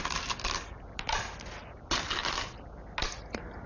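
Go stones clacking: stones rattling in a bowl as they are picked up and clicked down onto a wooden board, a scatter of sharp clicks, some single and some in short clusters.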